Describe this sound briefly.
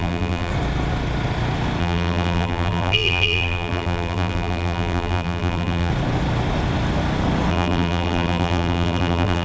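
Small motorcycle engine running steadily at cruising speed, with road and wind noise.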